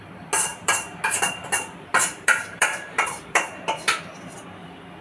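Metal spoon clinking against a bowl, about a dozen sharp ringing taps at roughly three a second that stop about four seconds in.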